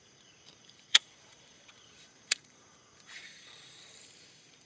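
Baitcasting reel clicking twice, about a second and a half apart, during a cast, then a brief soft hiss. Crickets chirr steadily throughout.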